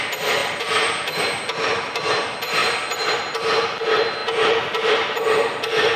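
Dead blow hammer tapping the splined gear shaft, with its new bearing, into the cast-iron apron of a Monarch 16-inch lathe: about two even taps a second, each with a short metallic ring, as the shaft is driven home.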